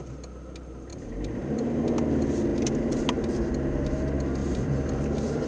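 Car engine heard from inside the cabin. It idles quietly, then about a second in its note rises and grows louder as the car moves off, and it keeps running steadily. A few faint clicks are scattered through it.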